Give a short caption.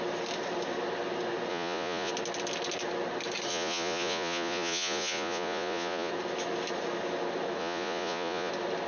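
Scattered small clicks and light rattles of hand tools being handled while hunting for a screwdriver bit small enough for a tiny screw, over a steady low hum.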